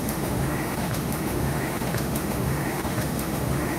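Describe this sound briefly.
Creamy cashew-and-yogurt gravy bubbling at a simmer in a steel kadai, a steady soft crackle of small bubbles popping.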